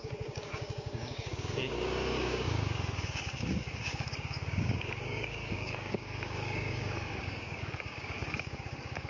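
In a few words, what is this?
motorcycle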